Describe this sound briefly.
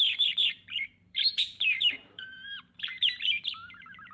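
Male budgerigar warbling and chattering at its own reflection in a hand mirror.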